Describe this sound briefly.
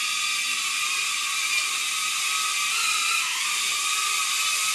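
BetaFPV Cetus Pro FPV drone in flight, its small motors and propellers giving a steady high-pitched whine.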